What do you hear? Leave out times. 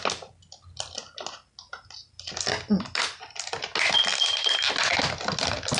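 Hard plastic being handled close to the microphone: irregular clusters of sharp clicks, cracks and knocks.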